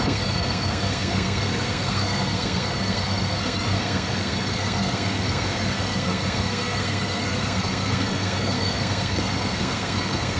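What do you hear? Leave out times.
Vacuum cleaner running steadily, a rushing hiss with a steady high whine, as its hose sucks along the walls.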